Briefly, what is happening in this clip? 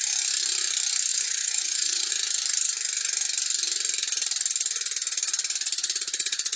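Hope Pro 4 rear hub's freehub spun by hand.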